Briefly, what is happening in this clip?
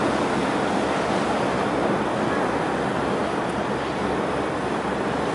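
Boat under way at sea: a steady rush of water and wind on the microphone over a low, evenly pulsing engine rumble.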